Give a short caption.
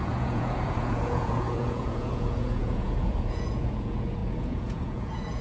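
Diesel trains running at a station platform.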